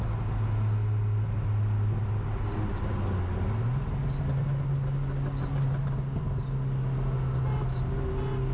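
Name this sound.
car engine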